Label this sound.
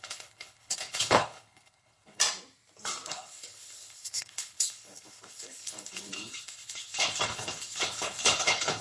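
puffing rice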